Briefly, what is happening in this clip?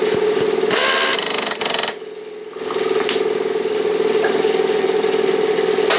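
Power tool, likely an impact wrench on the rear suspension mounting nut, running with a steady hum.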